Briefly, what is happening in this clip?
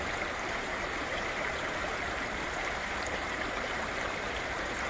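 Side channel of the Bzyb River flowing: a steady, even rush of running water.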